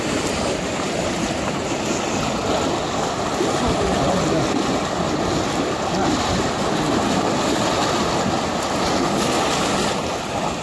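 Steady rush of a shallow, fast-flowing river, swelling briefly louder twice near the end.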